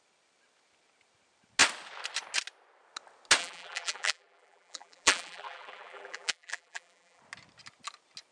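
J.C. Higgins 583.20 bolt-action 12-gauge shotgun fired three times about two seconds apart at steel plates, each blast echoing away. Sharp metallic clicks and clanks follow each shot, with a weaker bang and more scattered clanks near the end.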